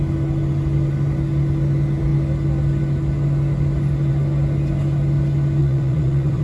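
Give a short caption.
Steady cabin noise of a Boeing 737-800 taxiing after landing: its CFM56 engines at idle and the air rush, a constant low hum with a fainter steady tone above it.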